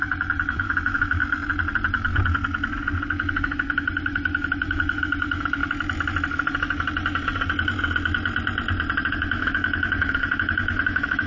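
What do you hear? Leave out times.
Small petrol engine of a motor sled converted from a Stiga Snow Racer, idling steadily with fast, even firing pulses.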